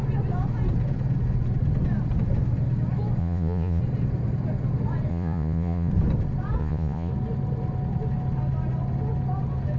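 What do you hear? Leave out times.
Inside a MAN 18.310 HOCL-NL city bus with a compressed-natural-gas engine and an automatic gearbox.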